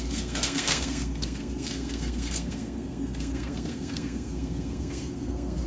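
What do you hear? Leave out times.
Inside a KTX-Sancheon high-speed train stopping at a station platform.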